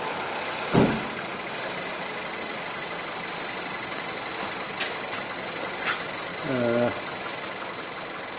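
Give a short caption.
VW Golf Mk VII 1.4 TSI turbocharged four-cylinder petrol engine idling.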